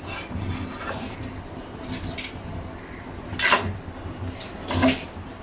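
Metal spatula knocking and scraping on a flat tawa griddle as a roti is flipped and pressed, with two sharper clacks about three and a half and four and a half seconds in.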